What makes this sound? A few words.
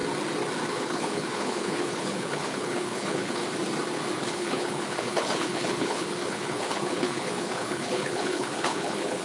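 drill press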